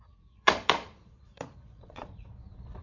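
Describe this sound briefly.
A screwdriver working screws out of an induction cooktop's plastic casing, and the casing and loose plastic parts being handled and pried apart: irregular clicks, taps and knocks with a few short scraping rattles.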